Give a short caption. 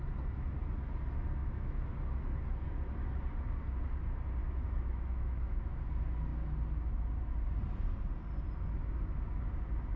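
A car driving through city traffic: steady low engine and road rumble.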